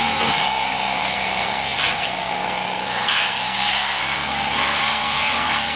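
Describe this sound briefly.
Backpack brush cutter engine running at working speed, its pitch wavering up and down as the cutting head swings through grass and weeds. Scattered sharp ticks come from the head striking the growth.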